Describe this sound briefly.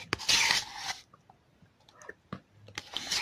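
A person eating yogurt fast from a cup.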